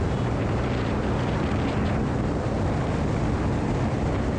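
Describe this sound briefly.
Harley-Davidson Roadster's 1202 cc V-twin engine running with a steady note while riding at road speed, mixed with heavy wind noise on the helmet-mounted microphone.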